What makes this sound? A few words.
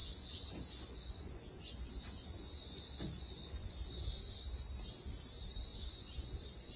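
swallows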